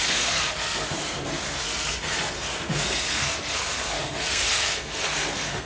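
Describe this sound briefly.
Foam glass sanding block ("fart rock") scraping back and forth over body filler in steady, rhythmic strokes, a loud scratchy rasp.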